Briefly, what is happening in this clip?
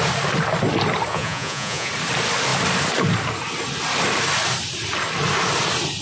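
Tall grass swishing and rustling against the phone as someone pushes through it, in quick irregular brushes.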